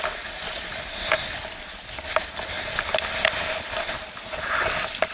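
Wind rushing over an action camera in its waterproof housing, with scattered sharp clicks and taps as the camera is handled and moved.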